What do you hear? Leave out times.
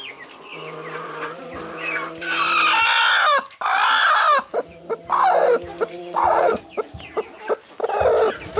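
A flock of barn chickens clucking and squawking.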